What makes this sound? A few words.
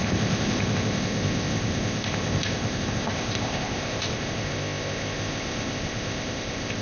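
stream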